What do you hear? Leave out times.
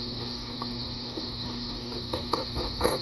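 Steady background hum.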